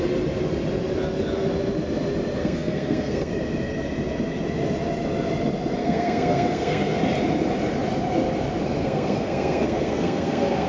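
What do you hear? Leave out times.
Stockholm Metro C14 train heard from inside the carriage, accelerating away from a station.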